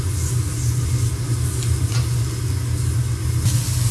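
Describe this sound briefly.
Food sizzling on a hot teppanyaki iron griddle over a steady low hum.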